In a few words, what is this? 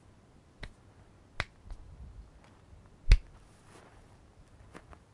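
stone knapping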